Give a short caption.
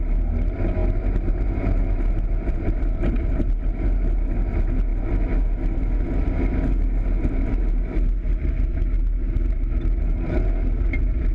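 Polaris RZR side-by-side's engine running under way, its pitch rising and falling again and again as it accelerates and eases off.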